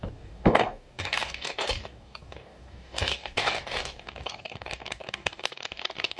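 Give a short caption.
Paper-and-foil coffee packet crinkling and rustling in irregular crackles and short bursts as it is handled and pulled from its cardboard box.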